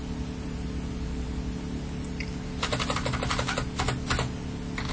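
Computer keyboard keys pressed in a quick run of separate clicks starting about three seconds in, as text is deleted and retyped. A steady low electrical hum runs underneath.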